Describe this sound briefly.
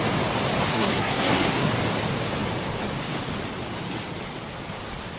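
Sea surf.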